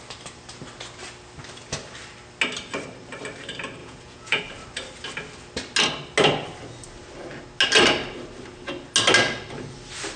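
Wrenches clanking on the arbor nut and wheel of a bench grinder as the wheel nut is worked loose: a string of irregular metal clinks and knocks, louder and more frequent in the second half.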